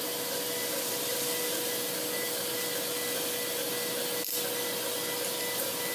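Steady hum of operating-room equipment, a constant mid-pitched tone over an even hiss. One sharp click about four seconds in.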